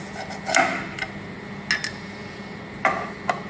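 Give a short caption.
Irregular metallic clicks and clinks of a screwdriver unscrewing grease caps from the stainless steel platen of a Garland MWE3 grill, with the occasional louder knock, over a faint steady hum.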